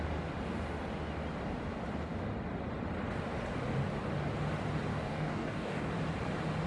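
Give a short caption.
Twin outboard motors of a ski boat running under power through breaking surf, heard together with the wash of the waves.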